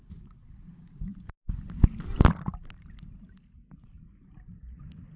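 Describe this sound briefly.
Muffled sound of a camera held underwater in the sea: a low rumble of moving water with sharp knocks and clicks from handling.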